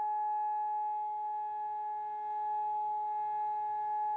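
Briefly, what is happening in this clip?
Civil-defence-style siren holding a steady wail.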